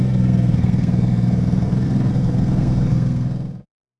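Outboard motor pushing an inflatable boat, running at a steady speed with a low hum, until the sound cuts off suddenly near the end.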